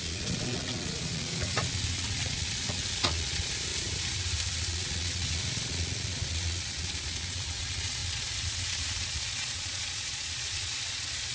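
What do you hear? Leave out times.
Yellow noodles and bean sprouts sizzling in a large flat wok, with a metal spatula stirring and clacking against the pan.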